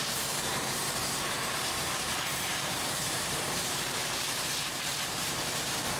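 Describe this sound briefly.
High-pressure washers blasting water onto metal equipment: a steady, loud hiss of spray, in three clips cut together. A low rumble joins in the last section.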